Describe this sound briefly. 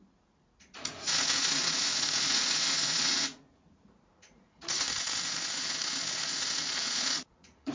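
MIG welder arc running while a bead is laid around a joint in a 3-inch steel exhaust pipe.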